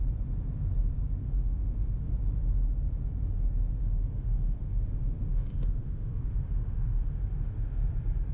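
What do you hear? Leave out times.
Steady low rumble of a car's engine and tyres while driving slowly, heard from inside the cabin.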